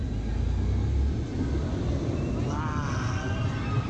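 Incredible Hulk Coaster's steel train rumbling along its track overhead, a loud low rumble that is heaviest in the first second or so. Voices rise over it about three seconds in.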